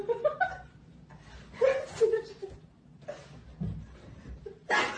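A person laughing in short bursts: a quick run of laughs rising in pitch near the start, a louder burst about two seconds in and another near the end.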